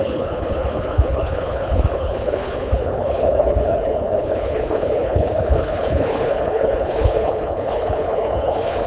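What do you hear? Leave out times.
Motors of a radio-controlled scale tracked excavator running, a steady mid-pitched whine, with scattered scrapes and clicks as the machine works.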